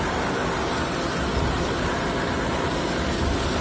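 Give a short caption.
Helicopter engine and rotor running as it hovers, heard from right at the open cabin door.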